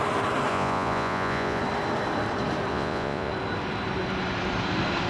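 A Boeing 737 airliner's jet engines running steadily as it lands and rolls out along the runway: a broad rushing roar with a thin high whine over it. The noise fades slowly and cuts off abruptly at the end.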